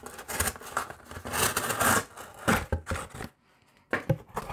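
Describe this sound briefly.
Folding pocket knife blade slicing through corrugated cardboard: irregular rasping, sawing strokes, with the cardboard rustling and knocking on the bench between cuts.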